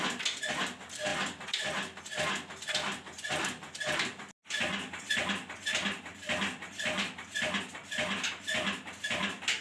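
Insaf Daska 20 single-cylinder 'black' diesel engine running at a steady slow speed, a regular heavy exhaust beat about twice a second. The sound cuts out for a split second just before halfway.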